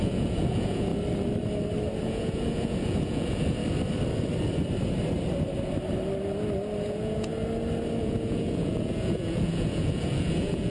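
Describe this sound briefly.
Mazda MX-5 NB 1.8-litre four-cylinder engine driven hard on track, its pitch climbing in several long rises as it accelerates, under a dense, steady rush of wind and road noise.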